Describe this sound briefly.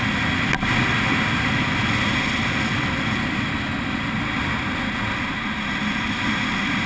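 Wind buffeting the microphone of an action camera worn by a paraglider pilot.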